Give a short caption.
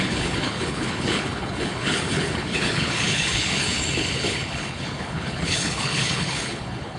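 Freight cars (gondolas, boxcars and tank cars) rolling past, their wheels clattering on the rails and squealing now and then in high-pitched stretches. The sound slowly gets quieter.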